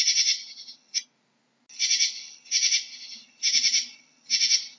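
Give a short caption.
Katydid calling.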